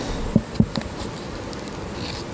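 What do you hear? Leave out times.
A knife cutting soft, slimy gel bait in a small plastic cup, with three sharp knocks of the blade against the cup.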